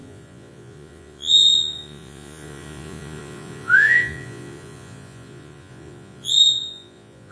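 Four short whistles in two pairs: a brief high note, then a couple of seconds later a whistle that rises and holds. The pair is heard twice.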